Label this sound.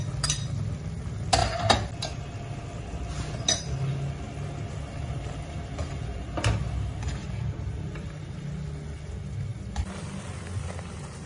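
stir-frying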